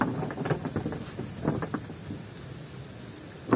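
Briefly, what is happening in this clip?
Knocks and thumps of gear being handled and set down in a small flat-bottomed boat.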